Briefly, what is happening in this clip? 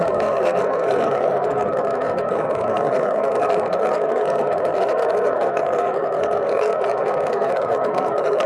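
Cargo bike riding along a wet paved lane: steady tyre and wind noise carried through a camera case hard-mounted to the bike's frame, with many small ticks and rattles from the frame and case.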